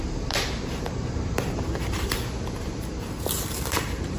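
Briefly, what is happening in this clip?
A large paper-backed sticker sheet being handled and peeled: a handful of sharp crackles.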